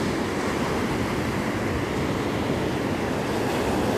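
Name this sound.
surf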